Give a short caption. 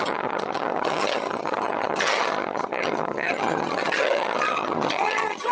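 Bull shifting in a steel bucking chute, the metal rails rattling.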